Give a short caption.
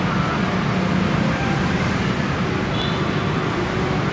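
Steady road traffic noise, a low even rumble, with a few faint short high chirps over it.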